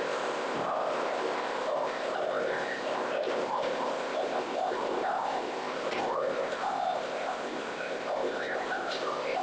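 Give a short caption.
A shallow river rushing over rocks in a steady wash of running water.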